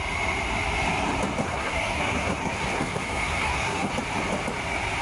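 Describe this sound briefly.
Passenger train passing close by on the rails.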